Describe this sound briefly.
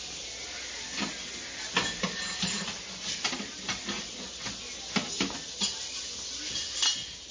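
Air fryer trays and parts being washed at a kitchen sink: a steady hiss of running water with frequent clatters and knocks of the trays against the sink and each other.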